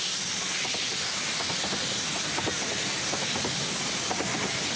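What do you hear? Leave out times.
15-inch-gauge steam train passing and running away: a loud, steady hiss with the wheels clicking at irregular intervals as the coaches go by.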